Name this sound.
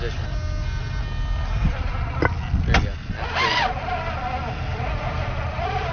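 RC crawler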